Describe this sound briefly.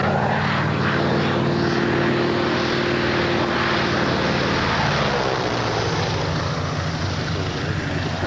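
Small propeller biplane flying past, its piston engine droning steadily. The engine note sweeps down and back up in pitch several times as the plane passes and turns.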